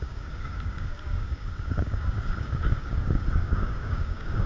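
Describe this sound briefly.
Wind buffeting the microphone of a camera carried by a skier running down a piste, with the rumble and scrape of skis on packed snow and occasional knocks. A faint steady high whine sits above it.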